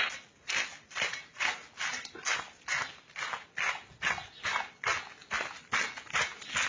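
A blade scraping the large scales off a big fish in quick, rhythmic strokes, about three a second. Each stroke is a short rasp as scales are torn loose.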